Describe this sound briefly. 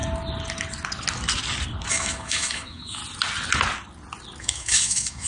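Fox squirrel scrabbling on a wooden bench as it snatches up a grape.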